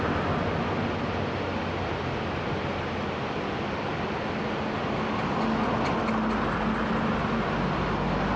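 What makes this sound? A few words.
traffic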